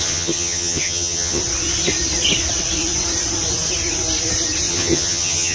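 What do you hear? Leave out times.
Rainforest ambience: a steady high insect drone with scattered bird chirps.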